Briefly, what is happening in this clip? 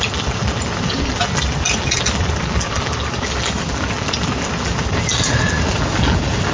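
Stew bubbling in a pan on a camp gas stove. A few sharp clinks of metal camping mugs are set down on the metal table.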